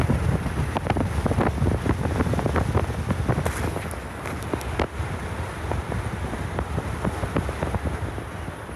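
Wind buffeting a phone microphone at the window of a moving car: a low rumble with dense, irregular crackling pops, easing off near the end.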